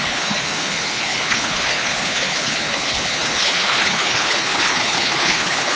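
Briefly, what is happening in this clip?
Small waterfall and shallow stream.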